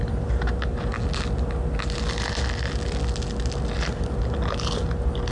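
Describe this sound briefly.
Biting into and chewing a loaf of bread: crackly crunching of the crust.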